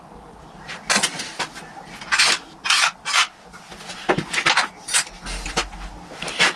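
Irregular series of short clicks and rattles from a cordless nail gun being handled and readied with nails.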